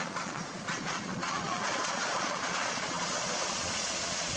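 Tracked excavator running while its demolition grapple tears into a building, with several sharp clanks and knocks of breaking debris in the first second and a half, then a steady rushing hiss over the engine's low running.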